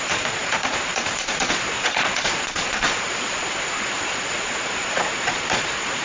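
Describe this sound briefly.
Hammers nailing split-bamboo floor slats onto a bamboo frame: quick, irregular runs of sharp taps and knocks with short pauses between them, over a steady high hiss.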